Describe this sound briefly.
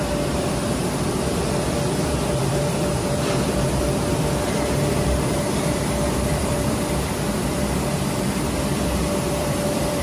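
An extrusion laminating and coating machine running steadily.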